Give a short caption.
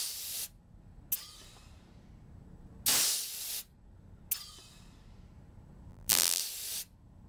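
Bogert Aviation 30x air-driven strut pump cycling while it charges a landing-gear strut.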